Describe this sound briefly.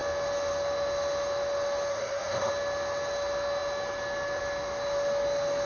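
Paint spray gun spraying, over the steady high-pitched hum of the motor driving its air supply; the spray hiss swells a few times.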